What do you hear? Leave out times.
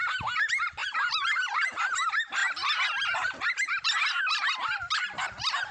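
Several small dogs barking and yapping at once, a continuous overlapping chorus of sharp, high yips, with a few falling whines mixed in; the excited barking of dogs baiting a cornered lizard.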